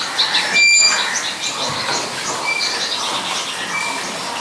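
Birds chirping: one short, loud high call about half a second in, then a few brief chirps and a short sliding note near the end.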